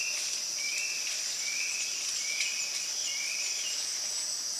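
Forest insects keeping up a steady high-pitched buzz, with a short call repeating a little faster than once a second over it.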